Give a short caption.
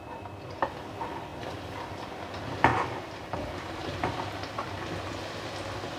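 Cut tempeh pieces deep-frying in hot oil.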